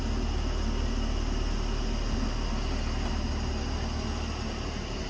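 Steady low hum under a faint even hiss, with no distinct events: unidentified background noise.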